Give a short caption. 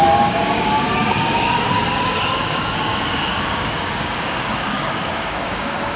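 Bombardier Talent 2 class 1442 electric multiple unit pulling away.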